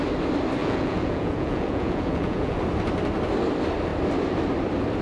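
SEPTA Market-Frankford Line M4 subway car running between stations in the tunnel, heard from inside the car: a loud, steady rumble of wheels on the rails.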